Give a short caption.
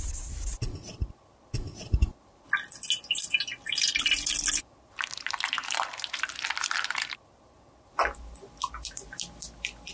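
Close-miked handling sounds from cleaning out a lipstick: a craft knife scraping red lipstick off a tissue, and tweezers scraping and clicking inside an empty plastic lipstick tube.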